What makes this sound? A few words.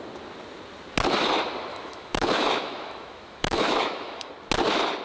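handgun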